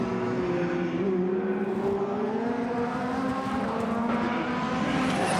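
Classic touring-car racing engines running hard as the cars pass on the circuit: the engine note dips, then climbs steadily as the car accelerates. About two-thirds of the way in it switches abruptly to another car's engine, which rises in pitch.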